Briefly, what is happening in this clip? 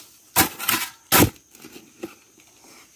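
Digging into earth with a mattock.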